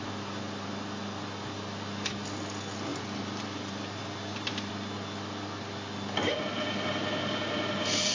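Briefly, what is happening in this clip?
Metal lathe turning off weld from a lawnmower pulley's boss. Under a steady hum.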